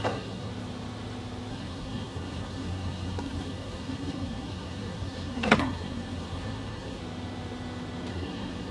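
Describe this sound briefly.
Welder laying a row of short tack welds on sheet steel.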